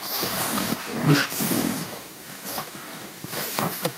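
A pug making short, noisy snuffling breaths and grunts as it noses and mouths at a socked foot, busiest in the first two seconds and quieter after.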